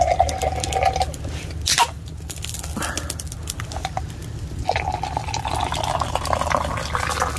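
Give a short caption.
Beer poured from a can into a glass mug, splashing and fizzing, after a run of sharp clicks and knocks from bottles and glassware.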